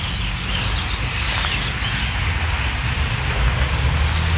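Birds chirping now and then over a steady low rumble of wind on the microphone.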